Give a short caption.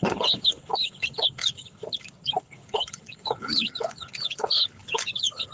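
A flock of young chicks peeping rapidly and continuously.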